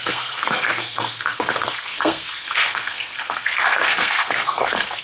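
Rain falling on river water and bankside plants: an irregular pattering and crackle of drops. About three and a half seconds in, a hooked fish splashes and thrashes at the surface.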